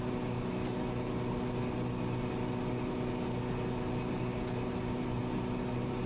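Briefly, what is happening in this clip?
Garbage truck engine running steadily, a constant mechanical hum with a droning pitch.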